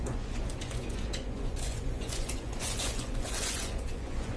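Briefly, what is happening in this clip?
Thin clear plastic packaging bag crinkling and rustling in the hands in scattered bursts.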